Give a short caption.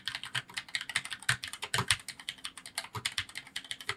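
Typing test on an Armaggeddon SMK-9R low-profile TKL mechanical keyboard fitted with dustproof Autumn Red low-profile switches.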